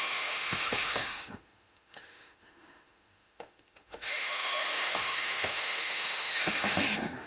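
Cordless screwdriver running in two spells of about three seconds each, driving screws into a vacuum cleaner's housing during reassembly. Its motor gives a steady whine, with a quieter gap of a few small handling clicks between the two spells.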